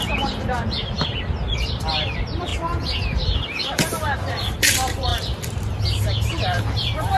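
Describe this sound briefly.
Children's voices calling out across a yard, in two stretches.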